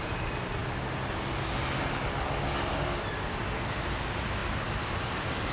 Av. El Poblado, Medellín, El Poblado, Medellín, Antioquia, Colombia - Frente a la bomba de gasolina
En este paisaje se escucha el tráfico denso de la avenida el Poblado
September 2022